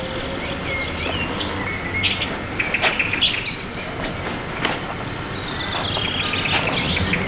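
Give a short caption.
Small birds chirping and warbling in quick, repeated runs of high whistled notes over a steady low background rumble, with a few sharp clicks in between.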